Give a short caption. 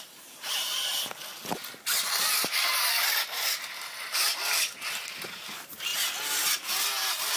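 Genibo QD robot dog's leg servo motors whirring and gears clicking as it moves.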